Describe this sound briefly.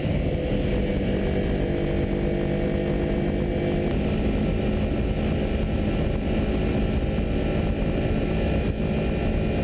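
A 2003 Kawasaki Ninja 250's parallel-twin engine runs at road speed.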